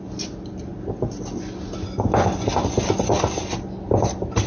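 Wire whisk stirring flour in a glass mixing bowl, its wires tapping and scraping against the glass in short, irregular strokes starting about two seconds in.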